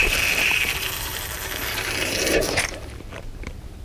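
Fishing rod swished in a cast, then line whirring off a spinning reel's spool for nearly three seconds as the sinker flies out, ending in a few sharp clicks.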